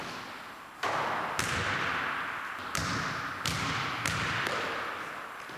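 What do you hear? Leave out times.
A basketball thudding repeatedly on a hardwood gym floor and against the hoop. Each impact rings on in a long echo around the empty hall.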